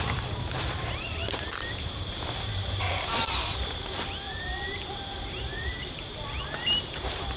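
Short rising whistled calls of smooth-billed anis, repeated every second or so, over a steady high-pitched insect drone. Several sharp clicks and rustles come from footsteps and handling as the recordist walks through grass.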